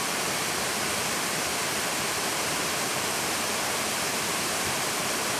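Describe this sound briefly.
Waterfall cascading over boulders.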